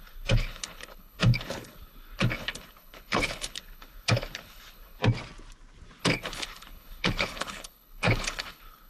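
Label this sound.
digging tool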